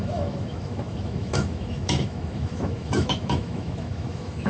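Pliers clicking on the valve stems and aluminium cylinder head as old rubber valve stem seals are pulled off: sparse sharp metal clicks, with a quick run of several about three seconds in.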